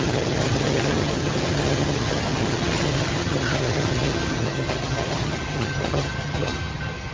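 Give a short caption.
Loaded coal hopper cars of a freight train rolling past, wheels clattering over the rail joints.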